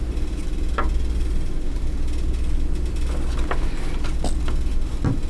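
Leica CL camera being handled in the hands, giving a few small faint clicks and knocks spread over the seconds, over a steady low hum.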